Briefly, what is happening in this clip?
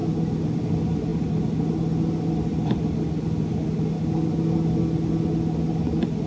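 GE dishwasher running mid-cycle: a steady motor hum.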